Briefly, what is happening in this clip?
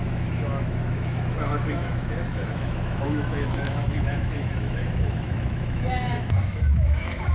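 A car engine idling steadily close by, with indistinct voices in the background.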